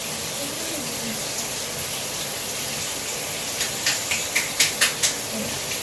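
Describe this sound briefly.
Steady hiss with soft, sharp clicks from hands working gel through wet hair and twisting strands around the fingers.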